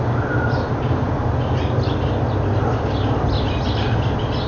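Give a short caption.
Small birds chirping in short, quick notes over a steady low hum.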